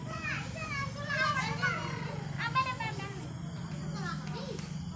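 Children's voices, playing and calling out in short high-pitched shouts and chatter, over a steady low hum.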